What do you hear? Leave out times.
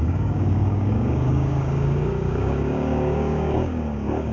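Can-Am ATV engine running while being ridden along a dirt trail, its pitch rising and falling several times as the throttle is worked.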